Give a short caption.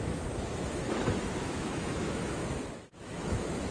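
Mountain stream rushing over boulders as white water, a steady even rush.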